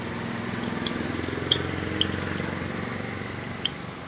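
A desert-cooler motor's rotor turning in its freshly fitted bush: a low rattling hum that swells and then slowly fades, with a few light metal clicks.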